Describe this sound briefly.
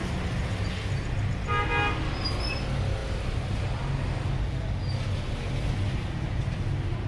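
Steady low rumble of street traffic.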